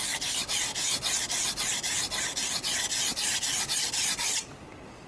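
Kitchen knife's steel edge scraping back and forth on a wet whetstone in quick, even strokes, about five a second, grinding the secondary bevel to raise a burr. The strokes stop abruptly near the end.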